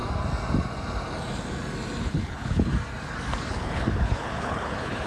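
Wind buffeting the microphone: an irregular low rumble over a steady outdoor rush.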